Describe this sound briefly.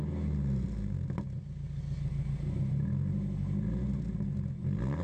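Nissan S14's naturally aspirated KA24DE four-cylinder idling steadily through a Motoria 3-inch cat-back exhaust.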